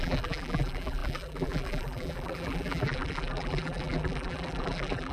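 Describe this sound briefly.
Mountain bike rolling fast down a dirt trail: tyres running over dirt and loose gravel, with constant small knocks and rattles from the bike over bumps, and wind rushing on the microphone.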